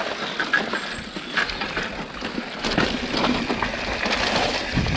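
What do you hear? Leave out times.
Scott Ransom enduro mountain bike riding down a rocky dirt trail: wind rumble on the camera mic, tyres running over rock and dirt, and the bike rattling with many sharp knocks.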